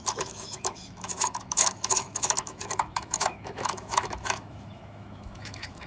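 Quick, irregular small clicks of hands working the wire terminal screws on a hot water system's heating element, tightening them a little past finger tight; the clicking stops about four seconds in.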